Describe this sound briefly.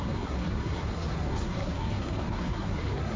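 Steady low rumble of a KiHa 40 diesel railcar's engine, heard from aboard.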